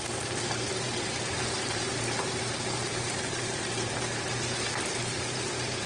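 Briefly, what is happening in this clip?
Pork stir-fry with potatoes and onions sizzling steadily in a frying pan while it is stirred with a wooden spatula, with a few light clicks scattered through.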